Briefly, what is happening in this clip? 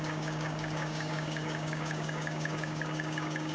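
Four-line V-fold hand towel tissue making machine running steadily: a constant motor hum with a fast, even mechanical clatter from the rollers and folding section.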